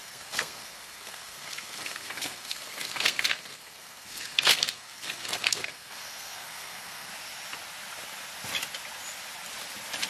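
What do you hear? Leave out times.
A bundle of cut saplings and sticks handled on dry leaf litter.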